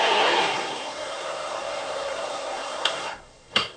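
Bafang BBS02 mid-drive e-bike motor whining under power, cutting off about a second in. A quieter whir from the spinning drivetrain fades over the next two seconds, followed by a few sharp clicks near the end.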